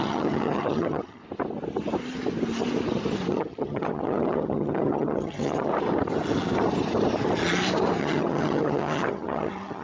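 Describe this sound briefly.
Turbocharged BMW E46 3.0 straight-six on a straight-piped exhaust, revving up and down hard while drifting.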